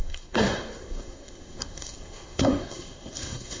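A slab of soft clay slapped down onto a wooden workbench as it is wedged by hand: heavy, dull thuds, the loudest about half a second in and another about two and a half seconds in.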